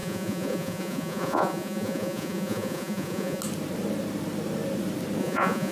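Small, sharp clicks of elastic bands and fingers on a clear plastic four-peg Monster Tail rubber-band loom as the bands are put on the pegs. There are about four faint clicks a second or two apart, one of them doubled, over a low room hiss.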